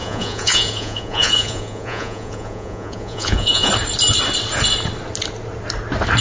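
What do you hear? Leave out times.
Two huskies play-fighting, with intermittent low play growls and whines in irregular bouts, mixed with scuffling and rustling as they wrestle on couch cushions.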